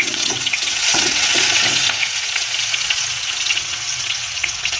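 Chopped onion and garlic sizzling in hot oil for a dal tempering (baghar) with panch phoron and a dried red chili, with scattered small pops, stirred with a wooden spatula.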